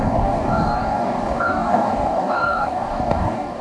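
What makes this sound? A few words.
wheel loader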